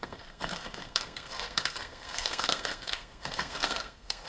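Expanded clay pebbles being poured by hand into a plant pot around the roots: many small, irregular clicks and rattles of light pebbles.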